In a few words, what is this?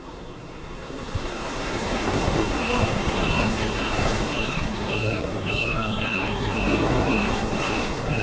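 ocean surf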